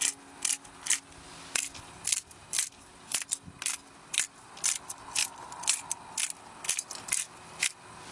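Pepper mill grinding black pepper: a quick run of dry, crunchy rasps, two or three a second, that stops shortly before the end.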